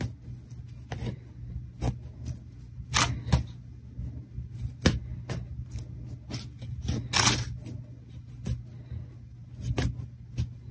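Crepe paper crinkling and crackling in short irregular bursts as a glued strip is wrapped back and forth around a flower stem, with a faint steady low hum underneath.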